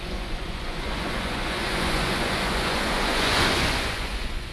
next to Small fishing port, Sound of the waves, At the beach